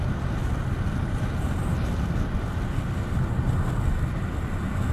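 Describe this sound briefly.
Steady road noise heard from inside a moving car at highway speed: a constant low rumble of tyres and engine, with no sudden events.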